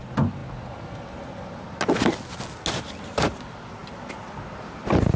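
A string of sharp knocks and thumps: a single one early, a quick cluster about two seconds in, two smaller ones after, and the loudest near the end.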